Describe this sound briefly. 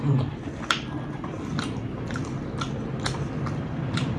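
Instant noodles being slurped and chewed close to the microphone, with a steady run of wet smacks and clicks.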